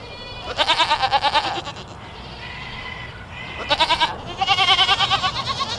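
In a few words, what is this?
goat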